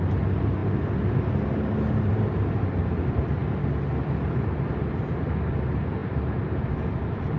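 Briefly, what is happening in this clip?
Steady low rumble of road and engine noise inside a car's cabin at highway speed.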